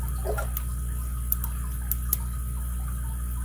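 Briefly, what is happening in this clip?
A handful of faint, short clicks from a lock pick working the pin stacks of a Best padlock's core under tension, over a steady low hum.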